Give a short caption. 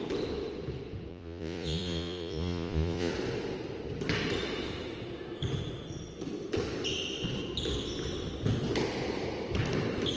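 A squash rally.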